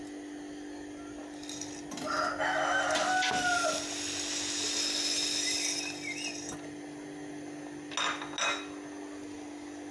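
Dry spaghetti going into a pot of hot water with a hiss lasting a few seconds, while a rooster crows once in the background. Two short knocks come near the end, over a steady low hum.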